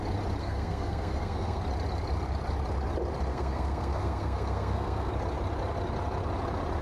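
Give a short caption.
Volvo dump truck's diesel engine running steadily under load as it drives the hydraulic hoist that raises the tipper bed to dump its load of earth.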